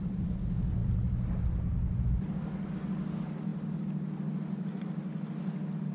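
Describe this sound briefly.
A steady low mechanical hum from machinery aboard a sailing catamaran.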